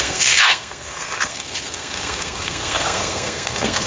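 A cloth rag rubbed over the oil drain plug and sump to wipe off spilled oil: a short scrubbing rub about half a second in, then faint rustling with a few small clicks.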